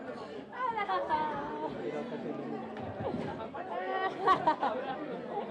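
Chatter of several people talking at once in greeting, with higher, louder voices rising out of it about three and a half to four and a half seconds in.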